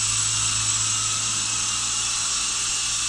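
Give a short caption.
Small electric 4-channel RC helicopter in flight: a steady motor whine and rotor whir over a hiss, holding the same pitch throughout.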